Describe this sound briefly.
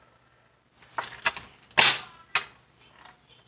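A person's big breath.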